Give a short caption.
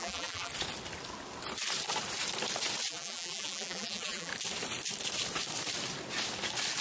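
Dry leaf litter and twigs crackling and rustling as dogs move about and nose through them close to the microphone: a dense, irregular crackle that swells and fades.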